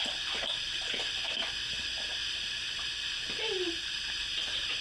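A sleeping puppy whimpering in a dream: a few short squeaks, then one falling whimper about three and a half seconds in, over a steady background hiss.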